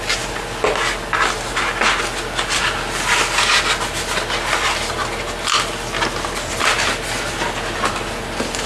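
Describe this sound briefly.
Paper inserts and a booklet being handled and leafed through: soft, intermittent rustling of paper with scattered light clicks and taps.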